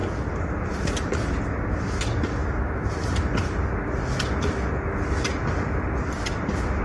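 Single-leg hops up a flight of outdoor steps, each landing held: faint sharp taps of the feet, often in pairs, about once a second, over a steady low rumble.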